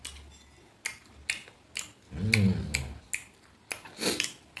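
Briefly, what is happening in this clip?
Close-miked crisp clicks and crunches of a raw green mango being peeled and bitten at the skin.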